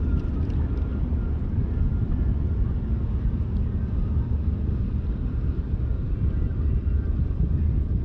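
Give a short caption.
Steady low rumble of wind and a boat engine.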